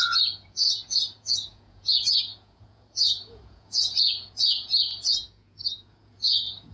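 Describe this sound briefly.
Small birds chirping.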